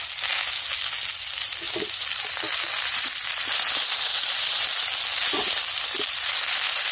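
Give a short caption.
Steak searing in oil in a wrought iron skillet.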